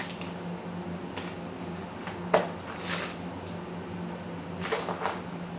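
Scattered small clicks and rustles of hands handling computer parts and cables, one sharper click about two and a half seconds in and a short cluster of rustles near the end, over a steady low hum.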